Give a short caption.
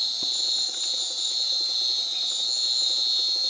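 Night-time rainforest insect chorus: a steady, shrill drone at one pitch.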